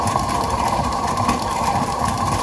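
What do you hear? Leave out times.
Small electric motor of a paint-pouring spinner running steadily as it spins a round, wet acrylic pour painting.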